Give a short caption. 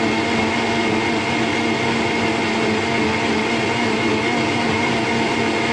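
Countertop blender motor running steadily at full speed, blending chopped celery with water into juice: a loud, even whine with no let-up.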